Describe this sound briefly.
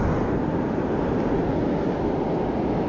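Steady rumbling wind noise on the microphone, mixed with the wash of surf breaking on the beach.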